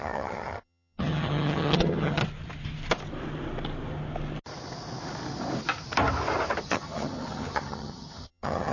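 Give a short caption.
Skateboard wheels rolling on concrete and asphalt, with sharp clacks of boards popping and landing, across several short clips.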